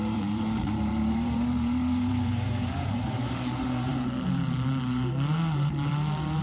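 Several demolition-derby compact cars' engines running and revving at once, their pitches rising and falling independently over a constant racket.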